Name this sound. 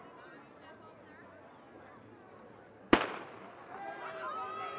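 starter pistol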